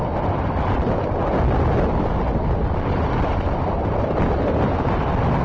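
Loud, steady wind buffeting the microphone as the skier moves downhill, a dense low rumble.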